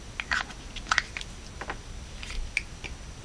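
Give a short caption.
Small plastic toy tool box being handled and opened: scattered light plastic clicks and taps.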